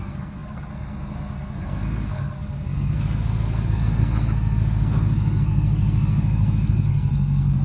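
Pickup truck engine running, then picking up revs about two and a half seconds in and staying loud and steady as the truck is driven forward so the jon boat slides out of its bed.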